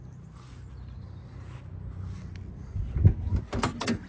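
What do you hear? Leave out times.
Footsteps on grass.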